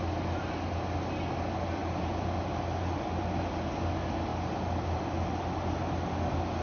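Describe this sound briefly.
Steady low machine hum with no change in pitch or level.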